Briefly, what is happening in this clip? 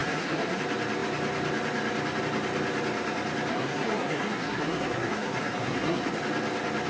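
Metal lathe running steadily with its four-jaw chuck spinning: a loud, even machine hum carrying several constant tones.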